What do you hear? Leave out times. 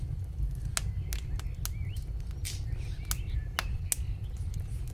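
Irregular sharp clicks and taps of wooden skewers and hands against a bamboo cutting board as raw chicken and pepper pieces are pushed onto the skewers, over a steady low hum.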